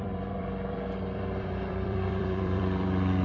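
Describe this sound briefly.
Single-engine propeller airplane flying low overhead, its engine and propeller drone falling in pitch as it passes.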